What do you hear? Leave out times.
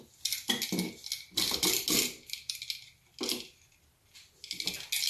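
Handling noises of wiring a light switch.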